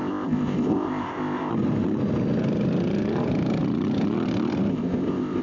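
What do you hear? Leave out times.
Off-road ATV engine revving hard while churning through deep mud.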